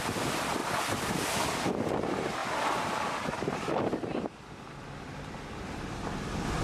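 Wind rushing over the microphone at an open car window, cutting off suddenly about four seconds in. After that, a steady low hum of the car's engine and road noise inside the cabin, growing louder.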